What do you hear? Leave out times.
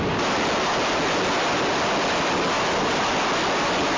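Steady rushing noise of F/A-18 Super Hornet jet engines running on an aircraft carrier flight deck during catapult launches, loud and even throughout.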